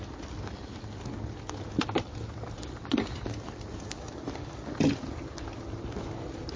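A few sharp knocks at irregular intervals: two close together, a louder one about a second later, and a duller thud a couple of seconds after that.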